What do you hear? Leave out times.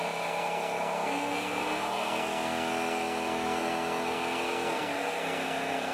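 First-generation Chevrolet Camaro's engine held at high revs during a burnout, its rear tyres spinning and smoking.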